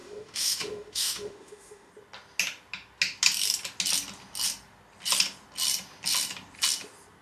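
Hand ratchet wrench working a socket to tighten the nuts of a mechanical fuel pump onto an A-series engine block. It makes a run of short ratcheting rasps, roughly two a second with a pause near one and a half seconds in, and they stop about seven seconds in.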